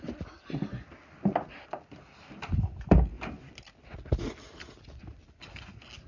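Handling noise from the camera being carried and moved about: a scattered series of soft thumps and rustles at uneven intervals, the loudest a little past the middle.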